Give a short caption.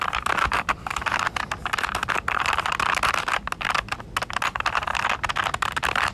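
Rubik's Cube being twisted by hand: a steady run of quick, irregular plastic clicks and clacks as the layers turn.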